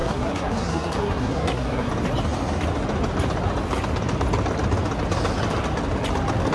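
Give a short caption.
City street ambience.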